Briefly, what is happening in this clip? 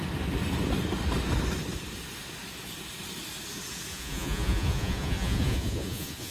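Freight cars of a long mixed manifest train rolling past: a steady rumble of steel wheels on rail with some clickety-clack.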